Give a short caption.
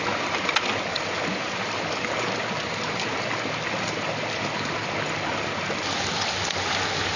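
A river rushing steadily, with occasional short clicks of a wooden spatula against the frying pan.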